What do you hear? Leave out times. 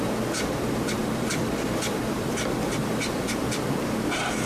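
Fingers working at close range over a plastic model wing, cleaning off a spot of paint.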